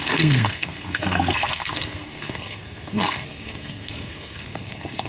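Water sloshing and splashing as people wade chest-deep through a muddy stream, with a sharp splash right at the start and another about three seconds in.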